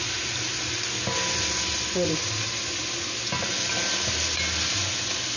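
Chopped onion, garlic and bell peppers sizzling steadily in hot olive oil in a metal pot as they are sautéed and stirred with a wooden spoon, with a few light knocks of the spoon against the pot.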